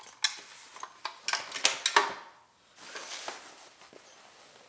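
A leather belt with a metal buckle and a metal axe scabbard handled and set down on a wooden tabletop: several clinks and knocks in the first two seconds or so, then the quieter rustle of fabric chainsaw chaps being spread out.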